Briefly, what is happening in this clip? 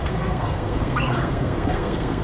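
A flock of domestic turkeys calling faintly: scattered clucks and short, high, falling chirps.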